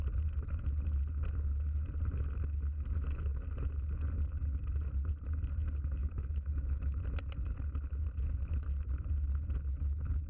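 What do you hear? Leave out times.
Steady wind rumble on the microphone of a camera riding on a moving mountain bike, with the tyres running over a dirt track.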